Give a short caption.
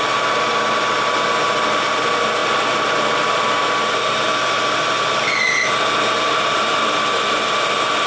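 Metal lathe running steadily with a whirring gear train and a held whine, as the turning tool takes a 40-thousandths depth of cut along a spinning metal bar.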